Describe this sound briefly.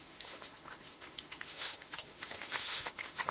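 A pug snuffling and sniffing right up against the microphone: irregular short, sharp noisy bursts and clicks.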